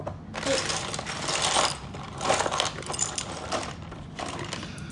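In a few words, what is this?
plastic toy bricks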